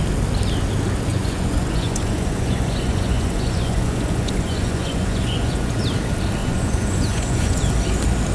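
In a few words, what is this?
ambience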